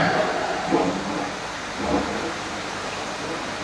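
Steady rushing of water through a koi pond's filtration system, just switched back on after a shutdown.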